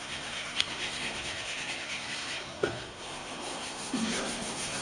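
A drawing stick rubbing and scratching across paper in quick, rhythmic back-and-forth shading strokes, laying in the cast shadow of a figure drawing.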